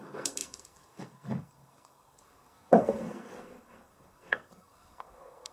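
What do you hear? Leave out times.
Glass marbles rolling and clacking through wooden Cuboro marble-run blocks and along a wavy wooden track. There are two long rattling runs full of quick clicks as the marbles knock against the wood and each other.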